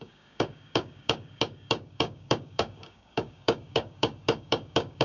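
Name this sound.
hammer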